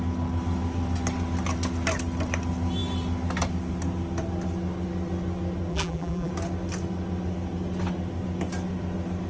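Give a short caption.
A steady low machine hum with scattered clinks of steel spoons and tongs against stainless-steel bowls and trays.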